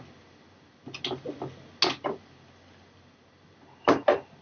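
Keys being pressed on a keyboard: scattered sharp clicks, a quick cluster about a second in, a single loud click about two seconds in, and two more near the end.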